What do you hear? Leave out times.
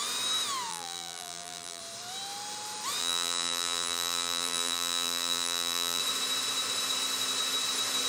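Cordless drill driving a 13/64-inch bit straight down through a wooden model-airplane wing to make a bolt pilot hole.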